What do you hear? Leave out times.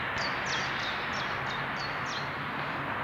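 A vehicle engine running steadily under a general outdoor hum.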